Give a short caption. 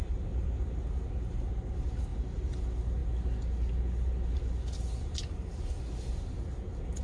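Wind buffeting the phone's microphone.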